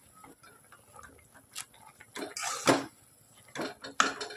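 Spatula scraping and knocking against a metal kadai while stirring noodles cooking in water, in two short bursts of strokes, about two and a half seconds in and again near the end.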